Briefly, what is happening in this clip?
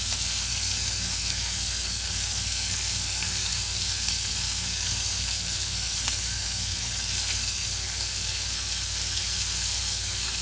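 Asparagus sizzling in butter and oil in a cast-iron skillet over medium-high heat, searing: a steady frying hiss.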